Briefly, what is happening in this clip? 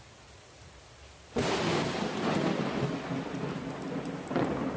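Steady rain with thunder.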